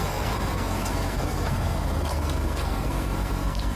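Steady low hum of the 2011 Jaguar XF's 5.0 L V8 idling, heard from beside the car, with a few faint clicks as the trunk lid is opened.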